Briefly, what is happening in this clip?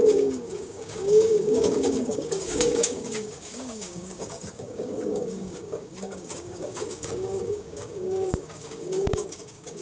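A grey pouter pigeon cock cooing over and over with its crop inflated, a continuous low, wavering coo.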